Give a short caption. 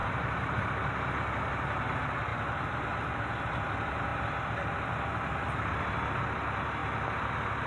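Large forklift's diesel engine running steadily while it carries a road roller on its forks: a constant low hum with no change in pitch.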